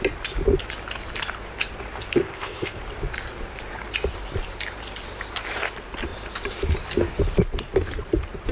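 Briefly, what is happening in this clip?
Close-miked chewing and mouth sounds of two people eating rice and chicken curry with their hands, with many small wet clicks.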